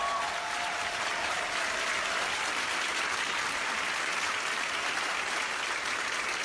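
Audience applauding, with a few long cheers over it in the first couple of seconds.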